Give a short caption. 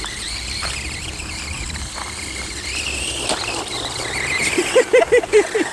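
RC monster truck's brushed electric motor whining as it drives across dirt, the whine rising and falling with the throttle.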